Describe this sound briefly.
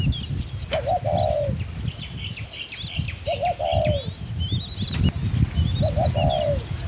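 Birds chirping and calling.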